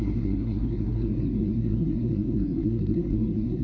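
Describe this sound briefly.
Turbocharged Subaru flat-four of a Factory Five 818 kit car idling steadily and loudly with no muffler fitted, its exhaust open at or near the turbo outlet.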